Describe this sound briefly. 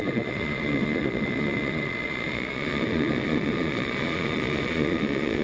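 Radio-controlled model Rafale jet in flight, heard from its onboard camera: a steady high whine from its power unit over loud wind rush on the microphone.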